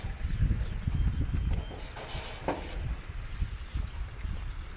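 Sheep shuffling and jostling in a pen, hooves thudding irregularly on packed dirt, with a couple of brief rustles.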